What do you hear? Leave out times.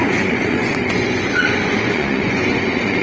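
Intermodal freight train's wagons rolling steadily past on the track.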